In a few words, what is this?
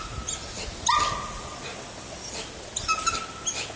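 dog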